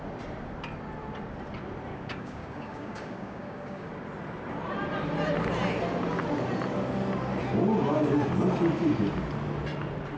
Bournemouth Pier, UK - outside Bournemouth Pier